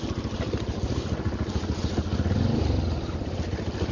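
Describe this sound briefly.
Motorcycle engine running steadily as the bike rides over a rough dirt track.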